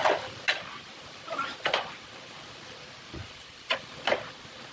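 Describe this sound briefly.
Loose pine boards being set down and shifted onto the bottom rails of a wooden frame: irregular wooden knocks and clacks in small clusters, with a few scrapes.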